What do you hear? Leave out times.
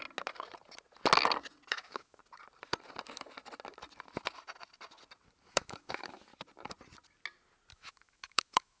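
Camera being handled and taken down from its mount.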